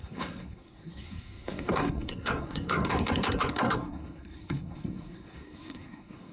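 Pickle relish and its brine pouring through a canning funnel into a glass Ball jar: a wet sloshing and splattering, with a quick loud run of clicks and clinks between about one and a half and three and a half seconds in, then quieter settling.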